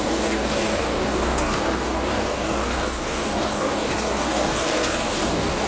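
Fishing boat's engine running steadily with a low hum, mixed with the wash of sea water around the hull.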